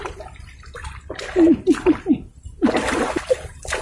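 Muddy water splashing and sloshing as a person wades and gropes with bare hands in a shallow flooded ditch. About halfway through come several short, low sounds falling in pitch, likely a voice.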